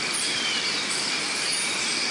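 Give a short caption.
Steady chorus of insects, a continuous high drone at two pitches, with scattered faint short ticks on top.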